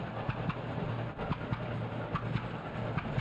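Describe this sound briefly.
Engine of a 1913 Case 30-60 tractor running as the tractor drives slowly.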